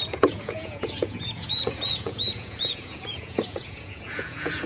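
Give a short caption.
Ducklings peeping, short high chirps coming in quick runs, with light clicks as they peck feed off a plastic tray.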